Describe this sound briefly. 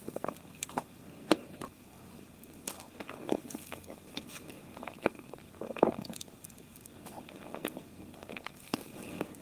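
Close-miked eating of strawberry cream shortcake: wet chewing and mouth sounds with many small clicks, and a metal fork working into the soft sponge and cream.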